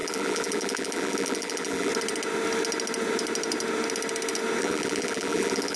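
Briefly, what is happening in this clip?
Hammer tapping a deep socket to drive core plugs into a Duramax LLY cylinder head.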